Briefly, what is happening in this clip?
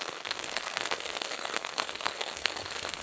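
Steady rain falling on a tarp shelter and the surrounding forest.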